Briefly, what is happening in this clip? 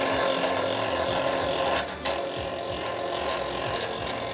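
Electric scrap wire stripping machine (model SE-02) running.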